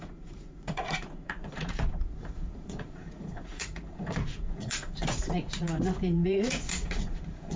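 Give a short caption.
A die-cutting machine running a plate sandwich through to cut paper flower and leaf shapes, with irregular clicks and knocks from the acrylic plates being handled.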